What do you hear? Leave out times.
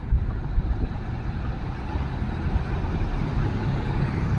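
Road traffic noise: motor vehicles passing.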